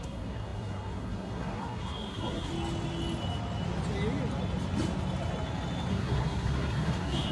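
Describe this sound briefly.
Busy street traffic: a steady rumble of engines with vehicle horns tooting several times through it, and voices of passers-by mixed in.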